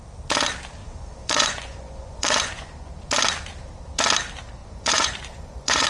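Gas blowback airsoft gun firing semi-automatic: seven sharp shots about a second apart, each with the clack of the gas-driven recoil.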